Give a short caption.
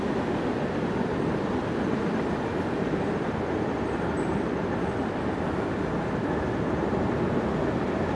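Vehicles passing by.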